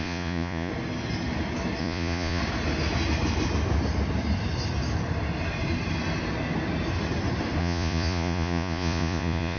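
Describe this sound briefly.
Florida East Coast Railway intermodal freight cars rolling past at close range: a continuous rumble and clatter of steel wheels on the rails.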